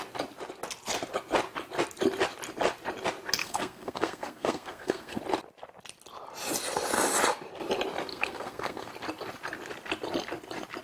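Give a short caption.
Close-miked eating with the mouth open: steady wet chewing, crunching and smacking of rice and Korean side dishes.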